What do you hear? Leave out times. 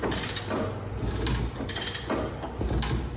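Steady low engine hum.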